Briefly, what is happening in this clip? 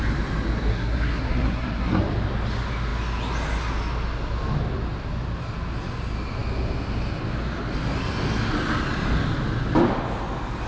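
Electric RC cars' motors whining up and down in pitch as the cars speed up and slow down around the track, over a steady low hum.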